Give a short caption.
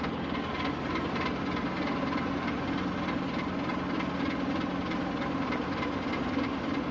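Steady drone of ship diesel engines and machinery during berthing, a constant hum of several held tones over a low rumble.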